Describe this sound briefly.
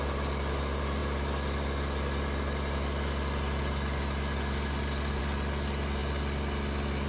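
Passenger riverboat's engine running at a steady, unchanging drone, heard from inside the covered cabin, with an even hiss over it.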